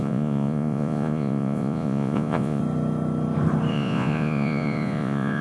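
Ueda Electric Railway electric train standing at the platform, its onboard equipment giving a steady low hum. About four seconds in, a high whine starts and slowly falls in pitch.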